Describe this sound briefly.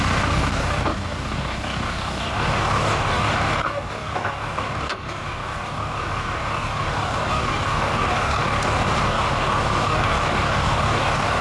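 Fiatagri 110-90 DT tractor's six-cylinder diesel engine running steadily at low revs while the tractor moves slowly back to a trailer's drawbar.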